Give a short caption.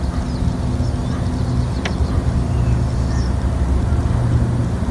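Outdoor ambience: a low, steady hum and rumble.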